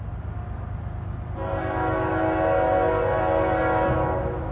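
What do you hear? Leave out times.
A locomotive's K5HL five-chime air horn blowing the grade-crossing signal: two long blasts, one short and one long.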